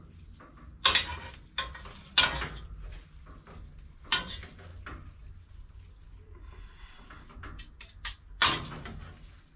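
Metal utensil clinking and knocking against an aluminium pot as pasta is stirred: a handful of sharp separate knocks, with a quick run of light taps near the end, over a low steady hum.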